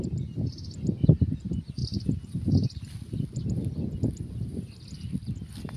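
Open-field ambience: irregular low rumbling of wind buffeting the microphone, with short high chirps of insects repeating every second or so over a faint steady high insect drone.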